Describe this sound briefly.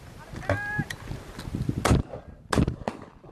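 Shotgun shots.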